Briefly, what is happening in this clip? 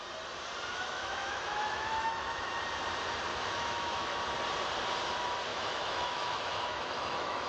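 Embraer E190-E2 airliner's Pratt & Whitney PW1900G geared turbofans at takeoff power.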